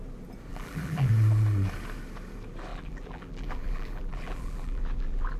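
A man's short, low "mm" hum of appreciation about half a second in, dipping slightly in pitch and then held, as he savours a sip of whisky. Faint breathing and mouth sounds follow.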